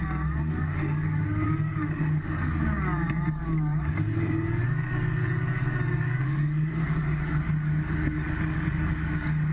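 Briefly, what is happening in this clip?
Engine of a tube-frame off-road buggy revving up and down again and again while crawling over rough, muddy terrain, picked up close by a camera mounted on the buggy.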